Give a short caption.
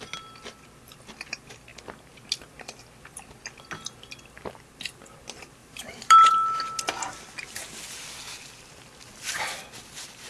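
Close-miked chewing and mouth sounds of a man eating with a spoon. Light spoon clinks on ceramic bowls ring briefly several times.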